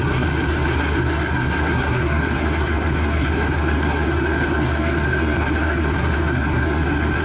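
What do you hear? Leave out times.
Farm tractor engine idling steadily.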